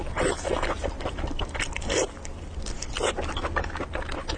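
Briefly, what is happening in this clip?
Close-up eating sounds of a person biting and chewing sauce-glazed pig intestine: a dense run of short mouth clicks and smacks, with a steady low hum underneath.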